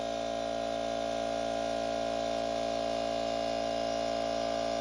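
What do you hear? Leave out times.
DeWalt 60V FlexVolt cordless 2.5-gallon pancake air compressor kicking on and running.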